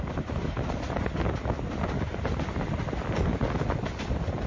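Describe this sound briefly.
NYC Subway train running on elevated track: a heavy steady rumble with wheels clattering over the rails.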